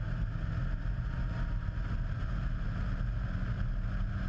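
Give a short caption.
Caterham Seven's Ford Sigma four-cylinder engine running hard at racing speed, heard on board with wind noise over the open cockpit. The engine note drops and picks up again at several gear changes.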